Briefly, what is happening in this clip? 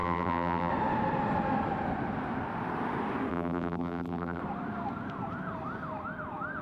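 Fire truck siren going through its tones.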